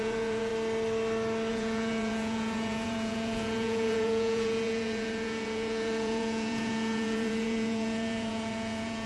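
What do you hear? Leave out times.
Hydraulic power unit of a horizontal carton baler, its electric motor driving the hydraulic pump with a steady whine.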